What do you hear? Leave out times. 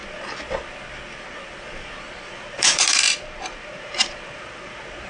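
PC case parts and hardware being handled during assembly: scattered small clicks and metallic clinks of small metal parts.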